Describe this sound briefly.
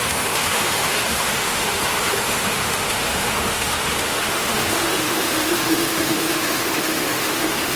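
Water splashing and trickling steadily down a small stacked-flagstone pondless waterfall.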